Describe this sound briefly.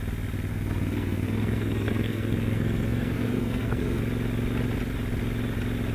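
Moto Guzzi Stelvio NTX's transverse V-twin engine running at a steady low pitch under way on a rough stony track. Its note dips and comes back several times as the throttle is eased and opened again.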